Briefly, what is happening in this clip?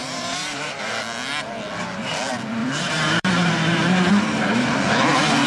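Several motocross bikes' engines revving hard on a dirt track, their pitch rising and falling as the riders accelerate and shift.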